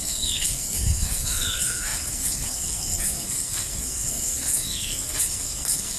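Steady high-pitched insect chorus, with birds giving short, falling chirps every second or two.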